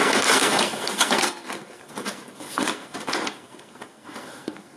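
Crumpled brown packing paper rustling and crackling as a boxed model wagon is pulled out of a cardboard box. It is loudest in the first second and a half, then thins to scattered rustles and small clicks.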